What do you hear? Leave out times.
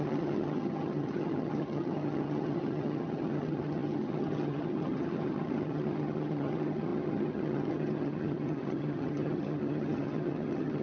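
Jet airliner cabin noise in flight: the steady, unbroken rumble of engines and airflow as heard from a window seat.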